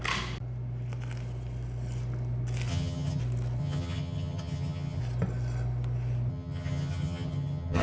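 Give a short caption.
Heavy fish knife cutting and scraping through a bluefin tuna carcass.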